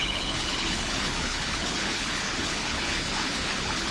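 Floodwater rushing through a city street, a steady wash of noise. A brief high-pitched tone sounds in the first second.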